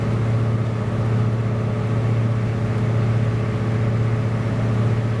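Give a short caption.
Inside a 2009 New Flyer D40LFR transit bus cruising at a steady speed: the Cummins ISL straight-six diesel and its exhaust give a loud, bassy, steady drone, with no change in pitch.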